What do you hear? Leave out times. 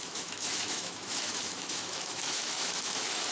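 Clear plastic packaging bag crinkling and rustling as a baby carrier is pulled out of it, in a dense run of crackles.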